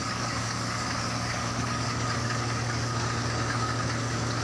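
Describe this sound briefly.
Belt-driven threshing machine running steadily under load while threshing crop, powered by a tractor engine: a constant low hum with a steady high whine over it.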